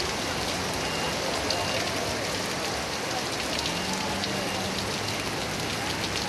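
Steady rain shower falling on street and roofs: an even, dense hiss with many sharp ticks of individual drops close by.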